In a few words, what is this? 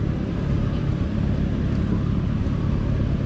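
rumble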